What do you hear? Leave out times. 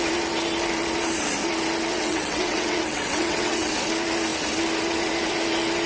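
Wood lathe running with a steady motor hum while a hand chisel scrapes and cuts the spinning wooden blank.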